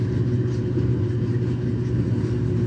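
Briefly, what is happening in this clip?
Don-680M forage harvester running.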